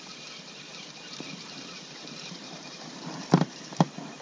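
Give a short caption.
Several short, dull knocks of gear handled in an inflatable boat, over a faint steady hiss of wind and water. Three are sharper.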